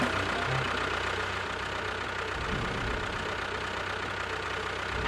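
A motor running steadily, with a louder surge shortly before the end.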